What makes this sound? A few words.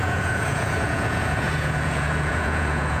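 train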